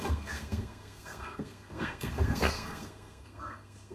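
Two dogs play-fighting on a sofa: irregular soft thumps and scuffling of bodies and paws on the cushions, with a few faint dog sounds.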